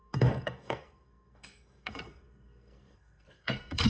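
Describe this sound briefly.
Dremel rotary tool running at a high whine as it grinds on the old bearing race on the wheel hub, its pitch sagging under load and recovering.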